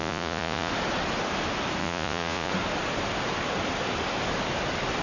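Steady rush of a small mountain stream running over rocks and little cascades.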